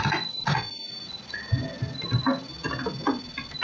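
Computer keyboard being typed on: a quick flurry of key clicks at the start, then scattered single keystrokes.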